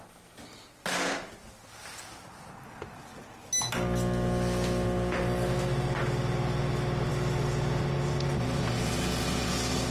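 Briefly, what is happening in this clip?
Countertop microwave oven heating a bunch of grapes.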